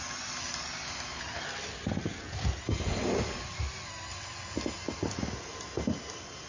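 Lego Technic L motor driving the chassis's plastic gear train and CVT: a steady high-pitched mechanical whine, growing slightly fainter. A few plastic clicks and knocks come about one and a half to two and a half seconds in and again around four and a half to five and a half seconds in.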